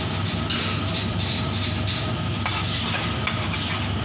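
Cream-based white sauce bubbling and sizzling in a steel frying pan over a gas flame, with a metal ladle stirring through it toward the end. A steady low roar runs underneath.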